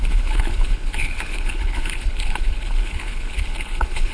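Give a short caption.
Mountain bike rolling over a gravel dirt road, heard through a handlebar-mounted camera.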